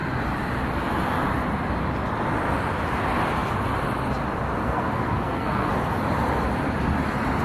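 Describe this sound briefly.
Steady city street traffic noise from cars passing on a wide road.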